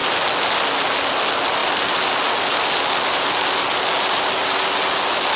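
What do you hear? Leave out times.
Loud steady wind rush over the onboard camera together with the even drone of the FX-79 flying wing's electric pusher motor and propeller in cruising flight, two steady tones held under the rush.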